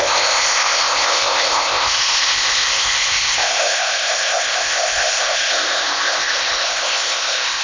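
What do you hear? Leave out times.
Cordless electric ratchet unscrewing the bolts of a small engine's blower-housing cover: a short run.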